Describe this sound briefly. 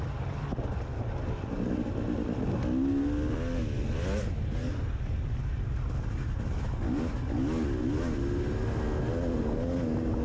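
KTM 300 XC-W TPI two-stroke single-cylinder dirt bike engine under way, its revs climbing and dropping over and over as the throttle is worked, over a constant low rumble.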